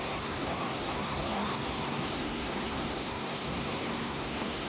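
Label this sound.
rain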